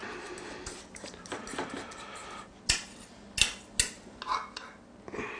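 Fork scraping and clinking against a small stainless steel bowl while mashing a hard-boiled egg, with a few sharper clinks of the fork on the bowl in the second half.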